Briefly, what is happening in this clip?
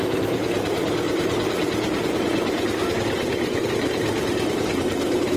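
Engine of an abaca fibre-stripping machine running steadily under load, with a constant hum.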